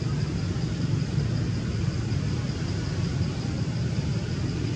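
Steady outdoor background rumble, even throughout, with a faint high steady whine above it; no calls or sudden sounds stand out.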